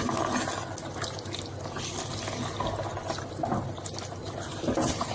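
Wooden spatula stirring raw chicken pieces into thick, wet tomato masala in a pot, giving faint squelching and sloshing sounds, with a brief louder wet sound about four and a half seconds in.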